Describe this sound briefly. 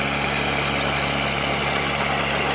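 Diesel engine of a 1991 Dresser TD8G-LT crawler dozer running steadily as the machine drives slowly, with a high whine over it that drifts gently in pitch.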